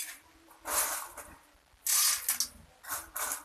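Handfuls of crispy fried besan sev rustling as they are scooped by hand from a steel platter and dropped onto small steel plates, in short bursts about once a second, the loudest a little past one and a half seconds in.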